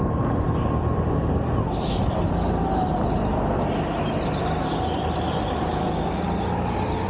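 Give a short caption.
Go-kart running at speed, heard from onboard: a steady motor whine whose pitch rises and falls through the corners over a rough low rumble, with a few short high-pitched squeaks now and then.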